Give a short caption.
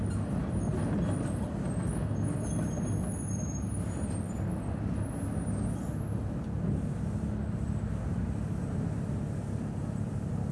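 Diesel engine of a 2007 Volvo B270F city bus running steadily as the bus drives, heard from inside the passenger cabin along with road noise and occasional knocks.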